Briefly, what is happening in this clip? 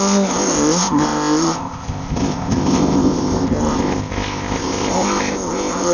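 Yamaha YZ125 two-stroke dirt bike engine running hard, its revs rising and dropping again and again with the throttle.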